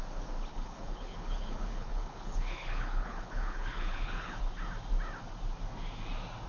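A bird calling in a run of about six short calls, roughly two a second, starting about two and a half seconds in, over a faint low rumble.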